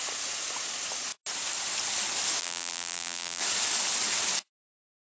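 Water of a small rock waterfall splashing and running over stones: a steady rush. A brief dropout comes about one and a half seconds in, then the rush is louder until it cuts off abruptly near the end.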